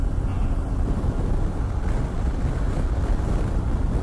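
Wind blast buffeting the microphone of a motorcycle cruising at highway speed, with a faint steady engine hum underneath.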